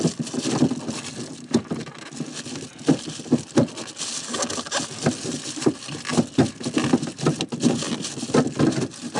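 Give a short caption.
Slip-joint pliers working the nut on a new RV shower drain fitting from underneath: a dense run of irregular clicks, scrapes and rattles.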